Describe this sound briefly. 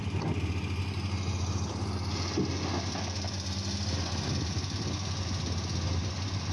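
Diesel engine of a Komatsu crawler excavator running steadily under working load. Its low hum swells and eases a little as it digs.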